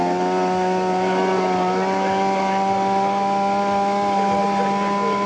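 Gas-powered handheld saw running at steady high revs while cutting through wooden deck planks. Its engine note rises a little at the start, then holds steady.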